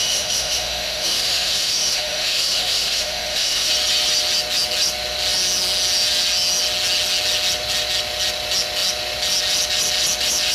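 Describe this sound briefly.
Dental straight handpiece spinning a thin separating disc that grinds against a gold three-unit bridge: a steady motor whine under a hissing scrape, with many brief breaks. The disc is cutting away excess gold left from the sprue on the pontic to restore normal contour.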